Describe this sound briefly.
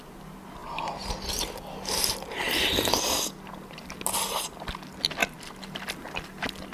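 Close-miked eating of dumpling soup: wet chewing and mouth clicks from a dumpling, with long slurps of hot beef-bone broth a couple of times.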